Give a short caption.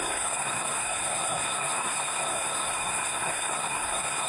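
Miniature steam plant under way: a steady hissing whir from the small fired brass boiler and engine, unchanging throughout.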